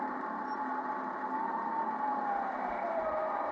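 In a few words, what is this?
winch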